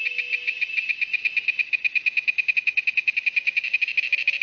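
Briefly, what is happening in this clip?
A cicada calling.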